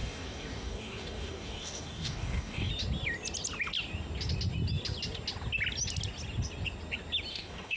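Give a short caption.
Nightingale singing in short separate phrases of whistled notes and rapid repeated notes.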